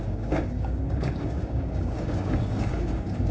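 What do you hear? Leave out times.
MAN articulated city bus moving off from a stop.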